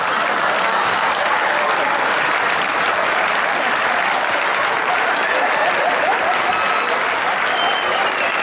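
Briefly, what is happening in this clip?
A theatre audience applauding at length.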